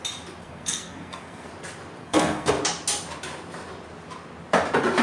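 Kitchen handling sounds: a spoon knocking against a blender jar as chopped banana is scraped in, then clatter of the jar being lifted and seated on the blender base, loudest about two and a half seconds in and again near the end. The blender is not yet running.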